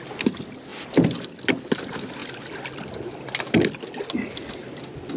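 Scattered sharp knocks and clicks of fishing gear being handled aboard a boat, loudest about half a second in and again near three and a half seconds in, over the steady wash of water and wind.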